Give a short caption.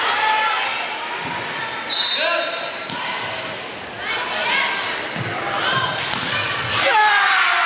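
Volleyball game sounds: players calling and shouting and spectators' voices, with several sharp knocks of the ball being struck.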